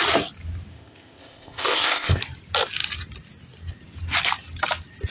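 A knife cutting and scraping through damp soil and leaf litter, heard as a few short, faint crunching rustles. Then a dry rustle as a freshly cut mushroom is set into a woven bamboo basket.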